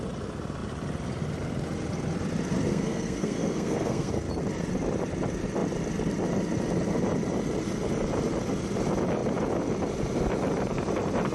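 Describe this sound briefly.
Motorcycle riding along a road.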